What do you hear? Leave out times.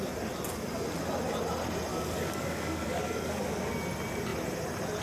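Outdoor stadium ambience: a steady low hum under indistinct distant voices.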